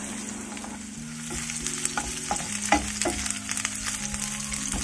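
Sliced onions sizzling in hot oil in a nonstick frying pan as they are sautéed. From about one and a half seconds in, a wooden spatula stirs them with a few scrapes and clicks against the pan.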